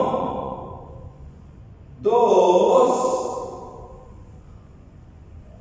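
A man's voice sounding twice in drawn-out calls, each trailing off with echo in a bare room.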